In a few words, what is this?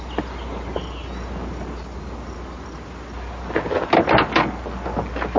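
car seat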